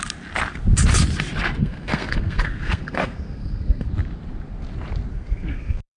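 Footsteps of a person walking down a paved, gritty trail, irregular scuffing steps, the loudest about a second in.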